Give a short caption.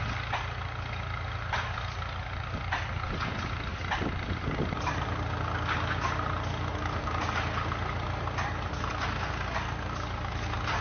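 An engine idling steadily: a low rumble with scattered light clicks over it.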